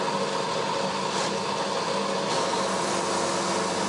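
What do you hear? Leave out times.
Steady, loud hum of a motor running.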